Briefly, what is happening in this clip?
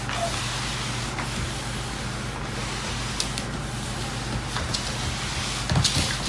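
A pit bull puppy's claws clicking and scrabbling on a laminate plank floor as it scampers and pounces, mixed with a flat mop pad sliding over the floor.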